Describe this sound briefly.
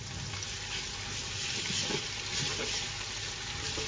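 Shredded lemongrass stalks sizzling and crackling in hot oil in a large aluminium pot as they fry until crisp and fragrant, stirred with a black spatula.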